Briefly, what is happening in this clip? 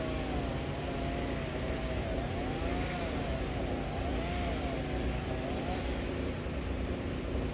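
Chainsaw running at a distance while cutting up a fallen tree, its pitch rising and falling over and over as it bogs in the cut and revs up again.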